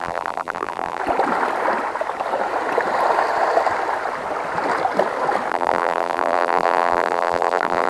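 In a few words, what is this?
ocean waves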